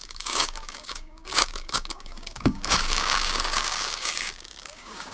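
Foil trading-card pack being torn open and crumpled: brief crinkles with one sharp crackle about a second in, then a longer, louder stretch of crinkling from about two and a half seconds in.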